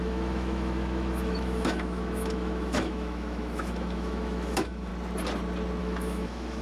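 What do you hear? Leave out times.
TYM 2515 compact tractor's diesel engine running steadily as its backhoe attachment digs and pries out a root-bound stump.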